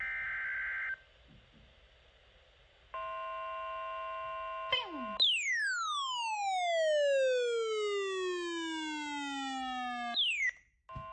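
Midland NOAA weather radio sounding a severe thunderstorm warning alert. A short high-pitched burst comes first, then a steady multi-tone alert tone. About five seconds in, a long siren-like sweep falls steadily in pitch for about five seconds and is the loudest part. The steady tone sounds again briefly near the end.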